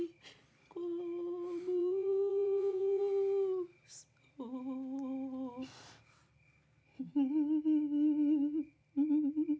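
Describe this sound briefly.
A woman humming a slow, lullaby-like tune in short phrases of a few held notes, with pauses between phrases.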